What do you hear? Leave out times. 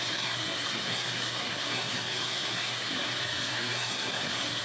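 Shop vacuum running steadily, with a handheld rotary tool's burr grinding the exhaust port of an aluminium 372XP-clone chainsaw cylinder, porting it wider.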